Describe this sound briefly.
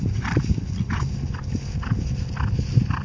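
A ridden mare cantering across a dry field.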